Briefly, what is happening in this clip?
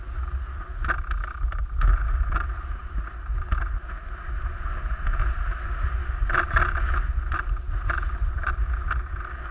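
Skis sliding and scraping over packed snow on a downhill run, with wind buffeting the microphone as a low rumble.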